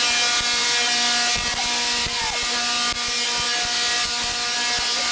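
Large Tesla coil discharging arcs onto a metal Faraday cage: a loud, steady electric buzz with rapid snapping crackles throughout.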